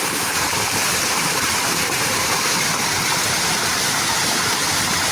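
Steady rush of running water at a hot-spring pool, with a faint tick about two seconds in.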